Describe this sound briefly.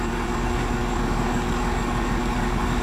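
Truck engine idling steadily: an even low rumble with a constant hum.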